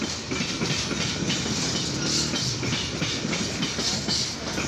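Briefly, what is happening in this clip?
AGE-30 diesel-electric locomotive passing close by.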